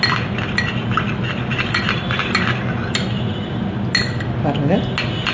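Metal spoon stirring beetroot juice and honey in a small glass bowl, clinking against the glass at irregular intervals, several times a second, each clink ringing briefly. A steady low hum runs underneath.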